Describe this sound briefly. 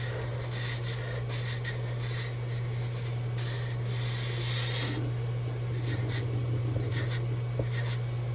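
Black Sharpie permanent marker drawn across paper in short, irregular strokes, inking over pencil lines, with a steady low hum underneath.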